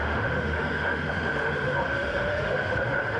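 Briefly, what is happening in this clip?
Jeep Wrangler Rubicon driving over sand, heard from under the vehicle: a steady low drivetrain and engine rumble with tyre and wind noise.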